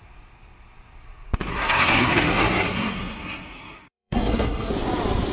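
A fighter jet's sonic boom during a low supersonic pass: a single sharp crack about one and a half seconds in, then the jet's loud rushing roar fading over the next two seconds. After a cut, a loud steady rushing noise.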